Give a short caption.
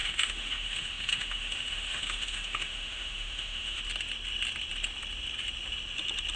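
Plastic exercise wheels spinning as highland streaked tenrecs run in them: a steady rapid pattering and rattling of small feet and turning wheels.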